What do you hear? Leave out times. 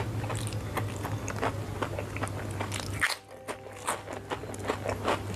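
Close-miked eating of fried flat rice noodles: chewing and biting mouth sounds, with the wooden spoon scraping noodles off the banana leaf.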